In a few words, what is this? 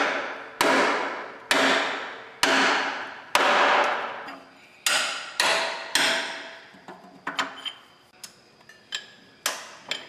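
hammer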